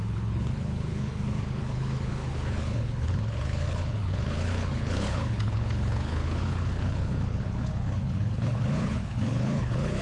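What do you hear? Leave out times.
ATV engine running hard, its pitch rising and falling again and again as it is revved, with repeated knocks over it.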